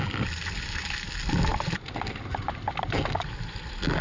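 Muffled knocks, clicks and low rumbling heard underwater through a camera housing as a diver grabs and grapples with a spiny lobster by hand, with a short cluster of knocks about halfway through.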